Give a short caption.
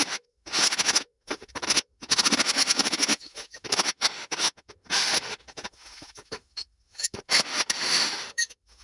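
Body hammer striking a dented sheet-steel car fender against a dolly held behind it.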